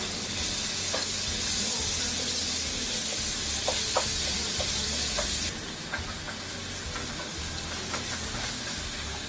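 Ground chicken sizzling in butter in a frying pan while a spatula breaks it apart, with a few light spatula taps and scrapes. The sizzle drops suddenly about five and a half seconds in.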